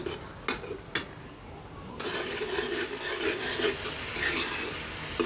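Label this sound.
ladle stirring pan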